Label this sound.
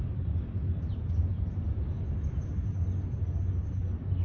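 outdoor ambience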